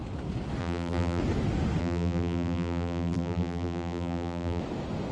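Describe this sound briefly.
Ocean surf breaking and washing in around the shallows.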